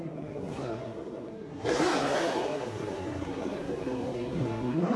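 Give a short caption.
Sports car engines revving hard one after another as the cars pull away, the revs repeatedly rising and falling.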